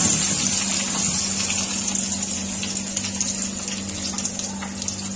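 Hot oil sizzling in a wok as battered chicken wings are lifted out on a wire skimmer, a steady hiss with scattered small crackles that slowly dies down. A steady low hum runs underneath.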